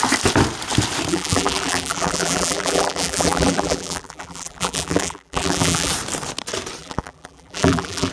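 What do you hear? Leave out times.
Plastic packaging bags crinkling and rustling as vacuum cleaner parts are handled and unwrapped, with a few short pauses.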